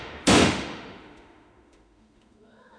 Musket shots
gun, Musket, shots